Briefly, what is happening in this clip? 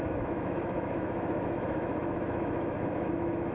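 Cruiser motorcycle engine running steadily while the bike is ridden, an even note that holds its pitch throughout.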